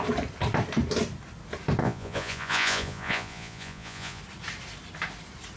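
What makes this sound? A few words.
tool handling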